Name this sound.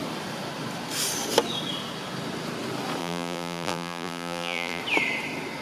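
animal calls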